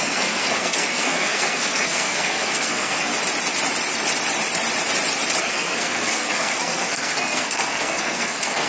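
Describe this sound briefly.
Heavy tropical downpour: torrential rain pouring down in a steady, dense hiss.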